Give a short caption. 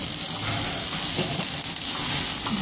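MIG welding arc burning continuously, a steady frying crackle and hiss as the wire feeds into the weld pool.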